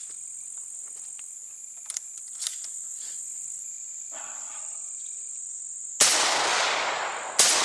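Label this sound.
shotgun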